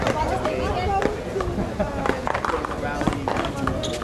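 People talking in the background over a paddleball game, with sharp knocks of the paddleball being struck with a solid paddle and hitting the wall during a serve and rally.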